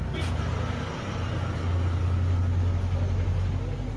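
A low rumble that swells louder in the second half, with one sharp click about half a second in.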